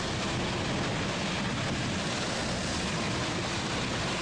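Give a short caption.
Uragan Taiga 2000 motorized snow tow unit's engine running steadily under load as it drives through snow, with a steady rushing noise over the engine.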